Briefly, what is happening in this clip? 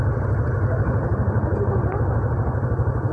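Honda Revo 110's small single-cylinder four-stroke engine idling steadily while the bike stands still.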